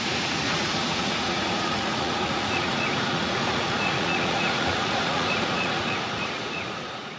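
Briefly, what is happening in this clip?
Steady rushing noise of an activated-sludge treatment basin's equipment and moving water, outdoors at the plant.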